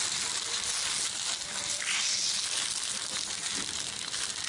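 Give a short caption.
Rice batter and egg sizzling in a hot appam pan as the pan is swirled to spread the batter; the hiss slowly dies down.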